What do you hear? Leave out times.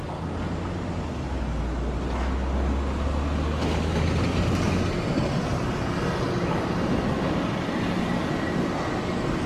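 Electric multiple-unit trains running.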